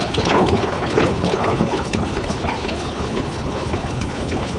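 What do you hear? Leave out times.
Steam traction engine driving by.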